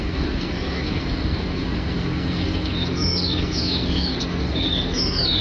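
A small bird calling: a run of high, thin whistled notes, each sliding downward, several a second, faint at first and louder from about halfway through.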